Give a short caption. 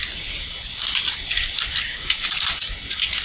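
Typing on a computer keyboard: quick runs of key clicks in three bursts, with short pauses between them.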